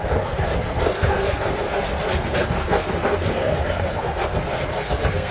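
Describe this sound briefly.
A large pack of St. Bernard dogs out walking: dogs panting over a steady noisy wash sprinkled with small clicks and ticks.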